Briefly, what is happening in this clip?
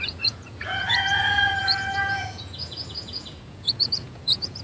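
Chicks peeping in rapid, high, short chirps.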